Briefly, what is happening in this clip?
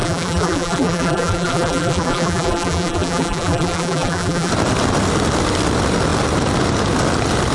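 Steady, loud rush of wind and road noise on a motorcycle-mounted camera while riding along at speed, with the engine buried in it.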